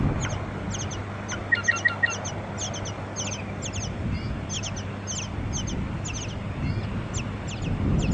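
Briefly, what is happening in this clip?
Tawny-crowned honeyeater nestlings begging: thin, high-pitched calls in quick clusters of two to four, repeated throughout.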